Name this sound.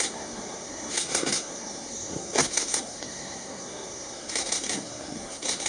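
camera shutter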